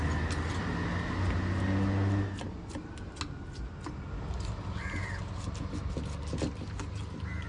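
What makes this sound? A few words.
crow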